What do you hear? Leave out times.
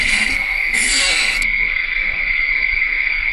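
Crickets chirring steadily.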